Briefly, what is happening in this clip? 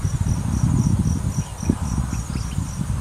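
Insects trilling steadily in a fast, even pulse.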